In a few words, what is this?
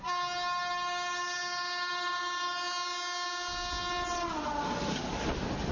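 train horn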